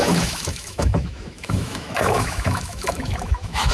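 Irregular splashing and water noise around a small fishing boat, coming in several uneven surges, with a few short knocks.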